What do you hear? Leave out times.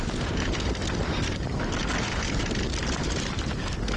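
Mountain bike riding fast down a dirt trail: wind buffeting the microphone with a steady low rumble, while the tyres run over loose ground and the bike rattles and knocks over the bumps.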